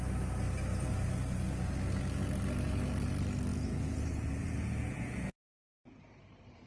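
Heavy diesel engine of a concrete mixer truck running loud and steady as it passes close by. About five and a half seconds in the sound cuts out for half a second, then gives way to quieter road traffic.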